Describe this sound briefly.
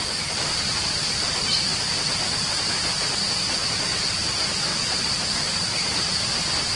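Steady high-pitched insect drone in the forest.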